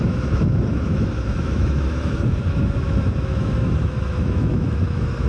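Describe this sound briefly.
Motorcycle engine running at a steady cruise while riding, its tone drifting slowly up and down with speed, over a heavy low rumble. Picked up by a phone microphone held close to the rider's mouth.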